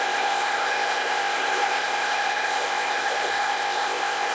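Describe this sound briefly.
Small metal lathe running steadily with a constant whine from its motor and drive while turning a large cylindrical workpiece with a carbide insert tool.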